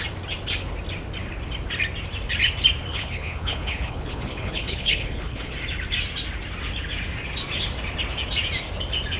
Birds singing, sound of the waves, In the park, In the woods
Zoom H2n MS +XY
Penghu County, Husi Township, 澎20鄉道, 21 October 2014, 08:39